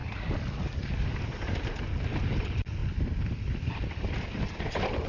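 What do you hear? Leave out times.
Wind buffeting the microphone and knobby tyres rolling fast over a dirt trail as a mountain bike descends, with scattered sharp clicks and knocks from the bike going over bumps.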